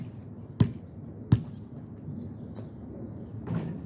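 A basketball bouncing on asphalt, three sharp bounces about 0.7 seconds apart, followed by a softer, longer noise near the end.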